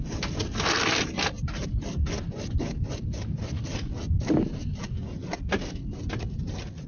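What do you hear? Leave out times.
Wide flat paintbrush scrubbing back and forth over a card model platform surface, a run of short dry rubbing strokes, blending pastel-chalk weathering powders into the card.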